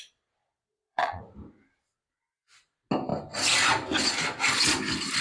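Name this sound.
hand tool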